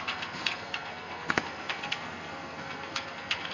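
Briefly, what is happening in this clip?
ZV-720 powder packing machine starting up and running. A few knocks and clacks come first.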